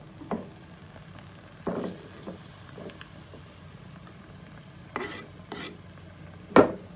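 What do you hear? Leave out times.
Green beans and sliced red chillies frying in oil in a wok with a faint sizzle, while cooking tongs stir them and knock against the pan.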